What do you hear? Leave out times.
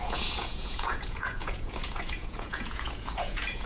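A person chewing and biting into fried chicken close to the microphone, with many short, sharp crunchy clicks and mouth sounds.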